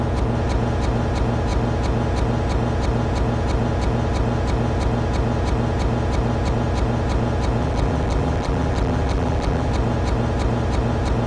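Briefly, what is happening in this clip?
Steady ticking, quick and evenly spaced, at an unchanging level throughout.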